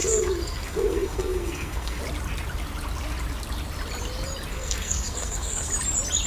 Soundscapes > Nature
A recording of water flowing through a stream in a residential area.
ambience, car, Field, flowing, recording, residential, stream, traffic, water